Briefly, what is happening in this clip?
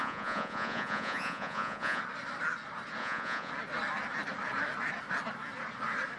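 A large flock of domestic ducks quacking continuously, many calls overlapping into a steady chatter.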